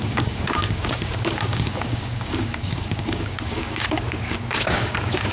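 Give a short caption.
Irregular clicks and knocks over a steady low hum.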